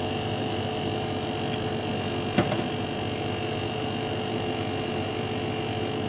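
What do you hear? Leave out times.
Carrier window air conditioner running after a refrigerant top-up: a steady hum from its compressor and fan.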